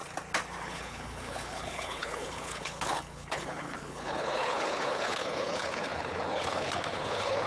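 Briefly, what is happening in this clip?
Skateboard sounds.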